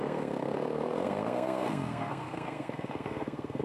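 Dirt bike engine revving up under acceleration, its pitch climbing to a peak about one and a half seconds in, then dropping as the throttle is shut off, running low until it revs up again at the end.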